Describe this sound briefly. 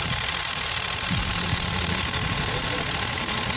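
Small DC motor spinning a homemade propeller blade, a steady rattling whir with a faint high whine.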